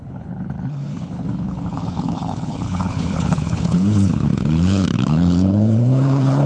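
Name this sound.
rally car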